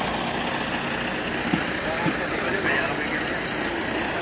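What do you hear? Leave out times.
A vehicle engine running steadily, with indistinct voices and a few sharp knocks.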